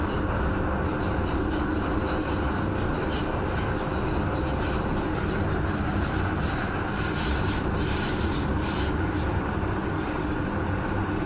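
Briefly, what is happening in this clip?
MTR M-train electric multiple unit running at speed through a tunnel, heard from inside the car: a loud, steady rolling rumble of wheels on track with motor hum.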